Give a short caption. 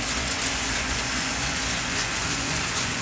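HO scale model train of fifty cars behind two GP-9 locomotives rolling along the track: a steady rush of many small wheels with a low hum and many small clicks.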